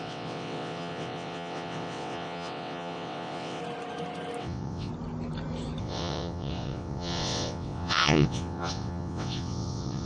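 A person sneezes once, short and loud, about seven and a half seconds in, over a steady low room hum.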